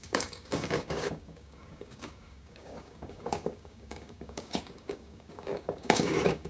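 Scissors slitting the sealing tape on a cardboard mailer box, then the tape being peeled and torn off and the cardboard lid pried open: a string of short, faint scraping, tearing and rustling sounds, loudest near the end.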